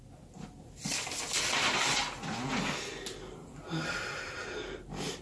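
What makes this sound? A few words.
breath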